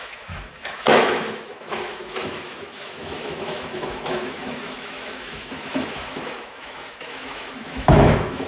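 A strip of wallpaper being pulled off a wall and handled: continuous paper rustling and crackling, with two loud thumps, about a second in and near the end.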